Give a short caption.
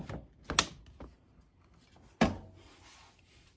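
Kobalt brushless cordless die grinder: a few clicks and knocks as the battery is fitted.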